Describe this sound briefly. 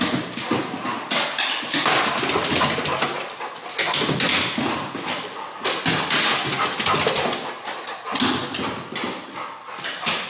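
A large dog's paws and claws thumping and clicking irregularly on wooden stairs as it runs up and down them, in rapid runs of steps with short lulls.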